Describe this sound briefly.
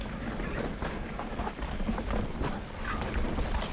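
Mountain bikes descending a dirt singletrack: a steady rumble of knobbly tyres on dirt, with irregular rattles and knocks from the bikes clattering over bumps.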